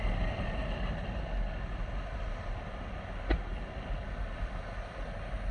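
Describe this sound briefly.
KTM 390 Adventure's single-cylinder engine under way.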